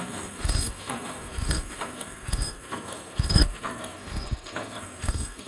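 Automatic disposable face mask making machine running: a steady cycle of mechanical clunks and clicks, with one heavy knock about every second.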